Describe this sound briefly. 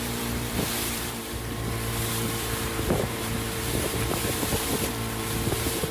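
A small motorboat's engine running steadily under way, with water splashing and slapping against the hull now and then, and wind buffeting the microphone.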